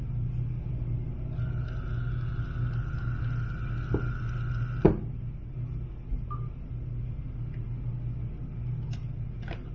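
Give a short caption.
Brother P-touch Cube label printer printing a label.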